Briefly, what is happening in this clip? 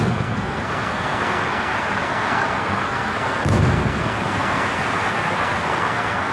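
Aerial fireworks shells bursting in a display.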